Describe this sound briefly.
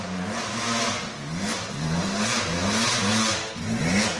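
Enduro dirt bike engine revving under load on a climb, the throttle opened and closed again and again so the pitch keeps rising and falling.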